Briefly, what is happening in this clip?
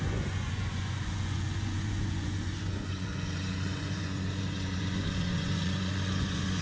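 Case Maxxum tractor's diesel engine running at a steady pull under load while drawing a disc harrow, an even engine drone.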